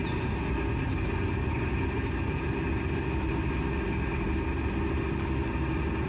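Steady low rumble and hum of fans running.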